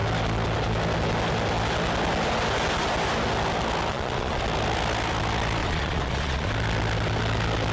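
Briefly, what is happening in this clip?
Bell UH-1 Iroquois (Huey) helicopter flying low, its two-bladed main rotor beating out a loud, rapid chop over a steady engine drone.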